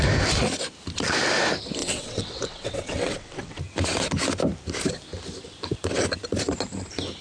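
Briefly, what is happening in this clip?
Irregular knocks, scrapes and shuffling footsteps of someone moving about and handling things.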